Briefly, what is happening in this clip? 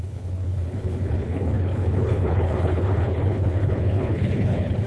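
Tracked armoured personnel carrier on the move.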